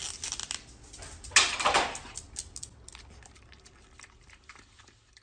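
Plastic crinkling and crackling. The loudest crinkle comes about one and a half seconds in, followed by a run of small clicks and crackles that fade away.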